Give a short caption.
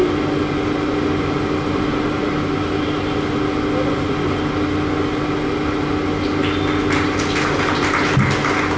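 Steady electrical hum, mainly one low tone with fainter tones above it, as from the hall's electric fans and sound system.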